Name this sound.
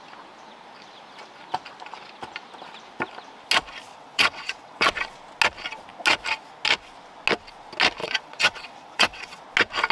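wood knocking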